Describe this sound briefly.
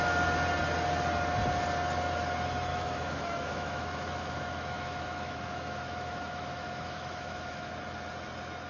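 New Holland T7.270's FPT 6.7-litre six-cylinder diesel working under load while pulling a three-furrow plough through the soil, with a steady whine on top.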